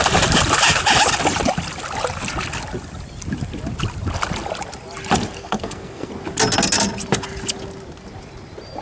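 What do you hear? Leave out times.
Water splashing and crackling as a hooked false albacore thrashes at the surface beside the boat and is lifted out by hand.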